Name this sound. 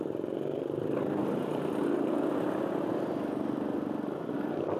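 vehicle engine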